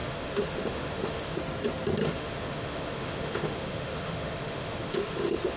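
Light metallic clicks and taps of a steel wing nut and bolt knocking against the wrench slot of a steel credit-card multi tool as it is fitted and turned, bunched in two short clusters about one and a half seconds in and about four and a half seconds in.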